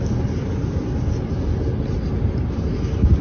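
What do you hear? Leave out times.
Monte Carlo Designer Max 52-inch ceiling fan running, heard as a steady low rumble of motor and moving air.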